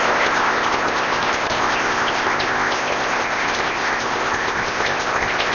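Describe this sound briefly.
Large audience in a conference hall applauding: dense, steady clapping that holds at an even level throughout.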